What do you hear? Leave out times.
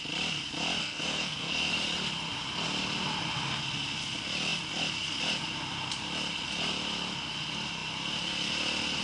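Yamaha YZ250F dirt bike's 250 cc single-cylinder four-stroke engine, heard from the bike, revving up and down with the throttle while riding a rough, rocky trail. Frequent knocks and clatter from the bike running over rocks.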